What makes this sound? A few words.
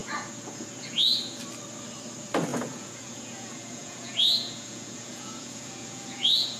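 animal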